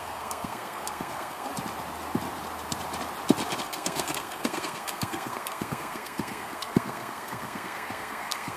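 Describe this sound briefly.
Hoofbeats of a ridden horse trotting on sand arena footing.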